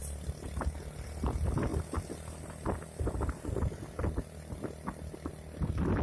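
Vehicle engine running with a steady low hum, under irregular rattling knocks and rumble, with wind buffeting the microphone.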